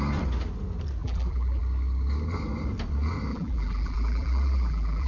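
Engine of an off-road rock crawling rig running steadily, with a few sharp knocks over it.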